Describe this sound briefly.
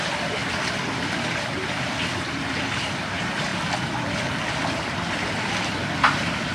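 Wooden mill water wheel turning, with water steadily splashing and trickling off it. A few sharp clicks stand out now and then.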